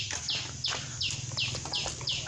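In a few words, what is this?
rooster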